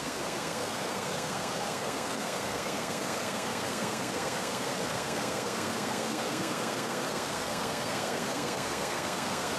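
A creek rushing over rocks, a steady, even hiss of moving water with no break.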